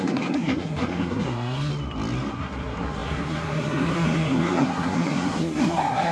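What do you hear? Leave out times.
Sport quad's engine held at high revs during stunt riding.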